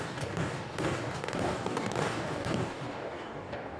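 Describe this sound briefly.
Aerial fireworks shells bursting.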